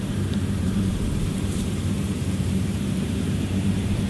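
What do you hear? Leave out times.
Claas Lexion 740 combine harvester running under load while threshing rye: a steady, low engine and machinery hum with a constant drone.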